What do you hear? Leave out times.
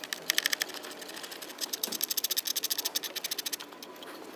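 Ratchet wrench clicking in quick runs of rapid, even ticks as a small bolt is turned.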